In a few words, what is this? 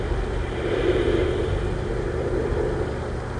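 traffic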